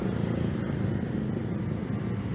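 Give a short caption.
Busy city road traffic: a steady rumble of passing vehicles, close to the microphone.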